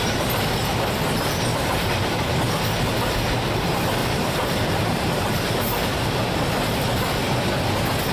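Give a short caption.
Diesel-hauled container freight train passing close by: a steady, loud rumble and clatter of wagon wheels on the rails.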